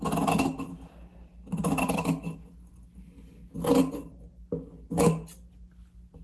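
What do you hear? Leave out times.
Scissors cutting a patch of woven fiberglass cloth to size, in bursts of snips with a quick run of short cuts in the latter half, and the cloth rubbing as it is handled and pressed flat by hand. A faint steady low hum sits underneath.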